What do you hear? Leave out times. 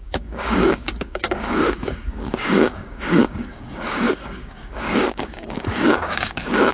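Cornstarch squeaking and crunching as it is scooped with a spoon and pressed into packed clumps, in a run of short crunchy strokes, with one sharper crack late on.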